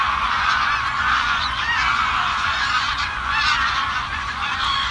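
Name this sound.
goose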